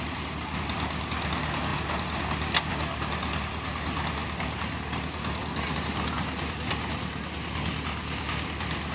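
Old International Harvester small square baler running, belt-driven from a vintage tractor whose engine runs steadily underneath. A sharp knock comes about three seconds in and a lighter one near seven seconds.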